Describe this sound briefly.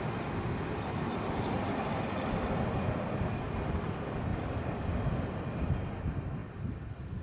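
First-generation BR diesel multiple unit running past at close range: the rumble of its engines and wheels on the rails builds as it approaches, holds steady and loud as the carriages go by.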